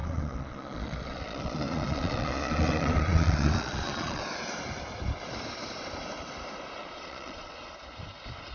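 Electric Bambino kart with a MightE drive whining as it drives past, growing louder to a peak about three seconds in, dropping in pitch as it goes by, then fading away.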